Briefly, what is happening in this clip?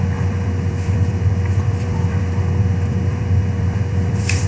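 Pencil scratching on paper in a few short, separate strokes, over a steady low hum.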